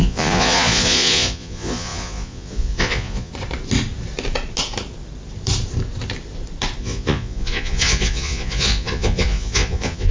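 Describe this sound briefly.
Plastic LEGO parts being handled and pressed together on a baseplate: irregular sharp clicks and taps.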